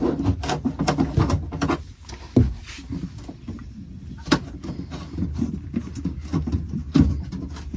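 Irregular small clicks, taps and scrapes of a hand working a just-loosened brass compression nut on a copper heating pipe, with a few louder knocks about three, five and nearly seven and a half seconds in.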